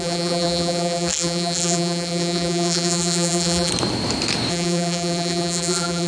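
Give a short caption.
Small knife blade shaving a wooden stick, making scattered light scrapes and clicks.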